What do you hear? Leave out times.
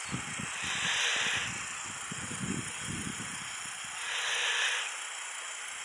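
A person breathing close to the microphone.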